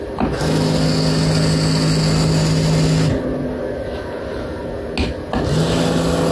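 Two clicks of a push button, then the small electric motor of an exhaust cutout valve actuator runs with a steady hum and thin whine for about two and a half seconds as it drives the butterfly fully open, and stops. Two more button clicks follow, and the motor starts again to run the valve closed.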